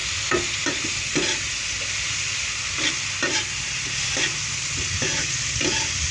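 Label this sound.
frying pan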